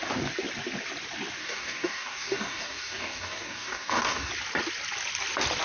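A thin stream of water trickling down a rock face, with a few sharp crunches of footsteps on dry twigs and stones about four seconds in and again near the end.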